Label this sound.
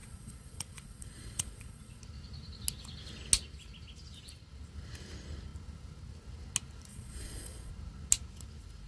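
lock pick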